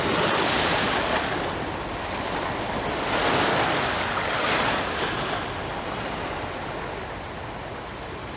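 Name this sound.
sea waves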